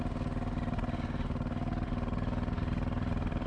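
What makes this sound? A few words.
engine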